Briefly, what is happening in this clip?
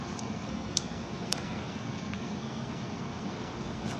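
Phone accessories in plastic bags and a cardboard box being handled and set down on a table.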